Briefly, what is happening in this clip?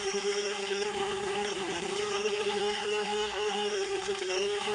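Small drone's electric motors and propellers whining steadily, heard close up from a camera carried on the drone.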